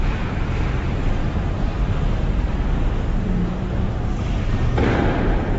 Maribor, Sv. Marija church - St.Mary parish, church ambience
inside Sv.Marija church
(SD702 Audio Technica BP4025)
31 July 2012, 12:20